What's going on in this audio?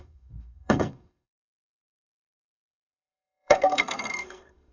Sound effects > Objects / House appliances
Several takes of cans being knocked over / falling.